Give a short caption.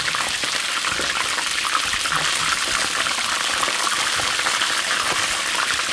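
Chicken wings frying in hot oil: a steady sizzle.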